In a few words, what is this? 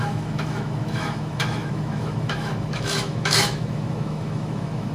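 spatula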